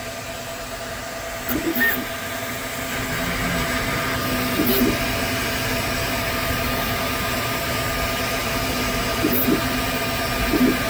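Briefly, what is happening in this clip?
Sovol SV08 3D printer printing: its toolhead cooling fans whir steadily while the stepper motors sound in short pitched chirps as the toolhead moves.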